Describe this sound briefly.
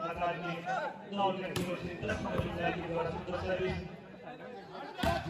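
Volleyball rally: shouting players and spectators with several sharp ball strikes.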